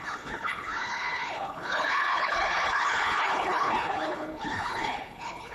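Children's voices: a single child's high voice calling out, then a class of children calling out together for a couple of seconds, the loudest part, then one voice again.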